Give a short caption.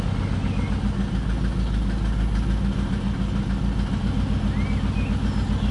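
Turbocharged Saab 9-3 engine idling steadily, heard from inside the cabin, with an even low pulsing and no change in speed.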